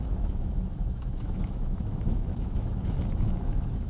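Jeep WK2 Grand Cherokee driving along a rutted dirt trail, heard from inside the cabin: a steady low rumble of engine and tyres, with a light knock about a second in.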